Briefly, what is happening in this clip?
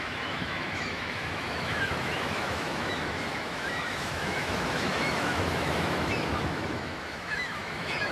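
Ocean surf.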